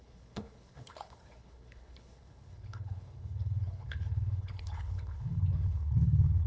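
A man gulping water from a glass jug, with small liquid sounds, then a sharp knock near the end as the jug is set down on a bedside table. A low, pulsing rumbling drone swells in from about two seconds in and grows louder.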